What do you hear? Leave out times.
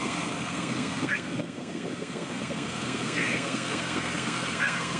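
Mahindra tractor's diesel engine running steadily under load as it drags a log leveller through flooded paddy mud on iron cage wheels. Short high chirps come and go over the engine.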